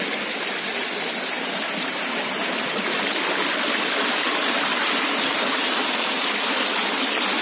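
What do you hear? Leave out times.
Shallow stream running over rocks and small cascades.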